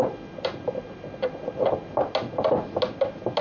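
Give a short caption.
Irregular small clicks and ticks from a T-handle hex key being twirled between the fingers, driving a small screw into a model aircraft fitting.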